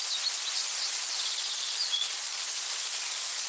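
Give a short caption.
Forest ambience: small birds singing in rapid trills of short high notes, over a steady high hiss and a constant thin high whine.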